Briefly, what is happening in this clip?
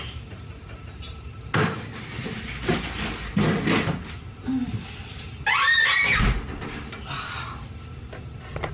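A Smeg fridge being opened and a wine bottle put inside to chill.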